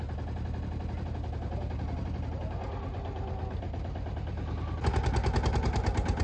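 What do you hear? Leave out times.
Escort Steeltrac 15 mini tractor's engine running as the tractor drives with a chisel plow mounted, with a rapid, even engine beat.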